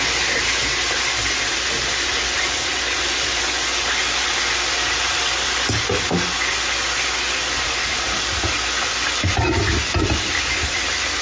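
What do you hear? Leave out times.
Steady hiss of a pot of macaroni boiling on the stovetop, stirred with a utensil that knocks against the pot.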